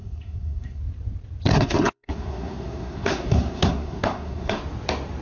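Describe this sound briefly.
A hand slapping playfully at a cat standing on its hind legs.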